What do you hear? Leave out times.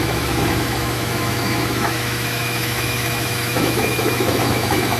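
Cordless drill running steadily with a mesh paddle mixer, stirring paint in a plastic five-gallon bucket: an even motor whine over the churning of the paint.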